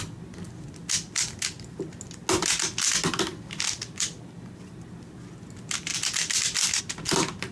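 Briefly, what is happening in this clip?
A 3x3 Rubik's speedcube being turned one-handed: bursts of quick plastic clicks and clacks with short pauses between them.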